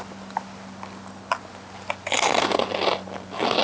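Crunchy snack chips being bitten and chewed: a loud crunch about two seconds in, with lighter crunches just before and near the end.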